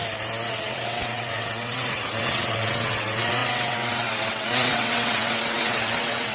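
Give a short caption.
Stihl chainsaw running under load as it carves into a wooden log, its engine note holding steady.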